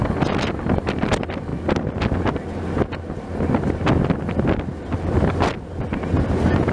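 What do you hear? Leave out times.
A moving diesel-hauled train heard from on board, with wind buffeting the microphone over the locomotive's steady low drone. Frequent, irregular clicks and knocks come from the wheels on the rails.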